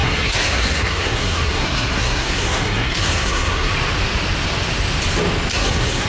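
Steady machinery noise of a robotic car-body welding line: a low rumble with hiss, broken by about three sharp clicks.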